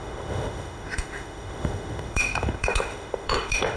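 A small glass jar clinking sharply against the rim of a Vitamix blender jar, about seven times in the second half, as its contents are tipped and tapped out.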